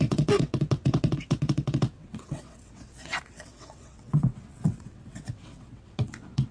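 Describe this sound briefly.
Fingertips and nails tapping rapidly on a stiff white board, a quick run of light taps and scratches.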